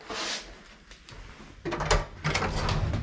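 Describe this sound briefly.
An exterior house door being unlatched by its knob and pulled open, with a series of sharp clicks and knocks from the latch and door.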